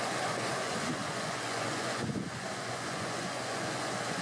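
Fountain jets splashing into a pool: a steady hiss of falling water.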